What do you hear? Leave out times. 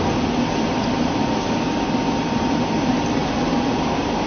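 Aquaflame Model 500 flame-polishing gas generator running with a steady hum and hiss and a faint steady whine, as it makes gas for the opened torch.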